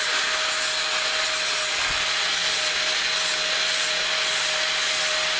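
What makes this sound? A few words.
angle grinder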